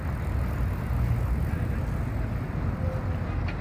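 Steady low rumble and hiss of open-air riverside ambience, the sort made by wind on the microphone and distant city traffic, with no clear single event in it.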